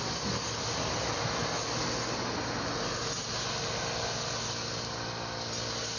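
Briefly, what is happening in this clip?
Brushcutter with an Ergo-Schnitt grass-cutting blade, its small engine running steadily at high revs as the blade cuts through long grass.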